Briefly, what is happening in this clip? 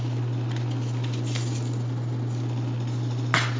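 Steady low hum throughout, with soft rustles and a few short taps as paper flowers and floral-taped wire stems are handled and gathered.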